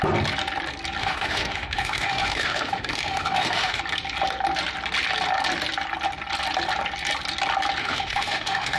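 Ice cubes clinking against the bowl and milk sloshing as a spatula stirs an iced milk-and-rose-syrup drink: a continuous rattle of small clicks and splashes.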